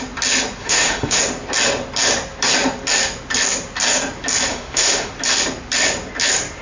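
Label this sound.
ratchet wrench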